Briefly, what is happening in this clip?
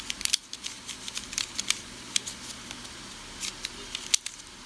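YJ Yulong Pyraminx being turned by hand: quick, irregular plastic clicks and clacks as its faces and tips rotate.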